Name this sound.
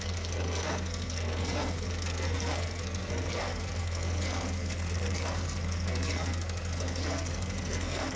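bandsaw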